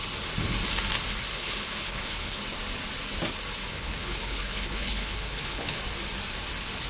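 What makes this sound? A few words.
sizzling food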